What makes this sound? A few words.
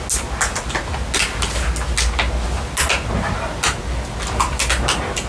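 clicks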